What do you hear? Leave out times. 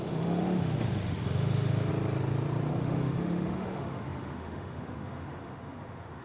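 City street traffic fading in.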